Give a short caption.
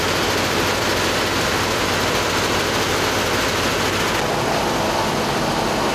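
Workshop machinery with a steady hum and a few sharp clicks.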